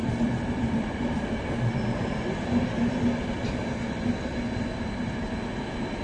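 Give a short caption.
Long night train of passenger coaches and car-carrier wagons rolling past along the platform.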